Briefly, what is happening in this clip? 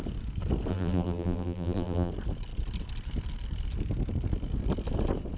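Mountain bike riding down a stony trail: a steady low rumble from the tyres rolling over rocks, with frequent clicks and knocks as the bike rattles over the stones.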